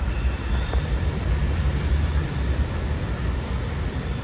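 CSX M410 freight train rolling past close by: a steady heavy rumble of wheels on rail, with a few sharp clicks in the first second and a faint high steady whine over it.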